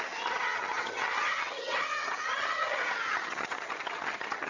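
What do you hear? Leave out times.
Audience applauding.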